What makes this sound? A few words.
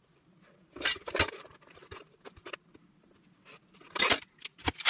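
electric motor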